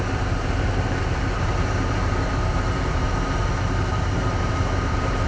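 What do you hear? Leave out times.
Fishing boat's engine running steadily under way: a constant low drone with a thin steady whine above it.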